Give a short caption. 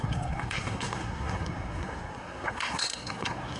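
Baseball bat hitting a run of balls in batting practice.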